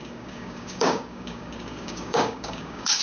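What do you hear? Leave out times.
Darts thrown one after another thudding into a corkboard mounted on a wall.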